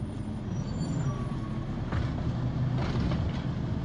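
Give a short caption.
Diesel Autocar garbage truck with a Heil Python automated side-loader running.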